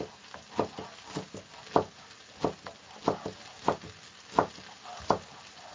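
Kitchen knife chopping vegetables on a wooden cutting board: about a dozen sharp, uneven knocks of the blade striking the board.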